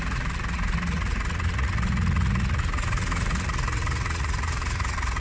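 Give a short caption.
Diesel engine running after its fuel feed pump has been repaired and the fuel system bled of air.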